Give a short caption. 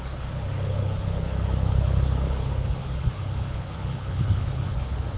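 Outdoor waterside ambience: small birds chirping over a steady low rumble, with a few faint knocks.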